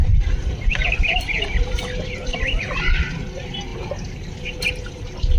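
Small birds chirping in short, quick calls, thickest in the first half, with a few low dull thumps at the very start and just before the end.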